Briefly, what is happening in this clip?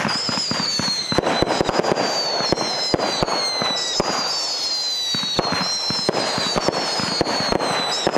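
Aerial fireworks firing in quick succession, with dense popping and crackling.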